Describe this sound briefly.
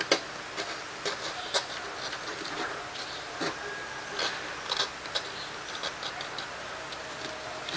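Small carving gouge scratching and ticking as it cuts fine lines into the hard, dry shell of a calabash gourd: quiet, irregular short scrapes and clicks over a low hiss.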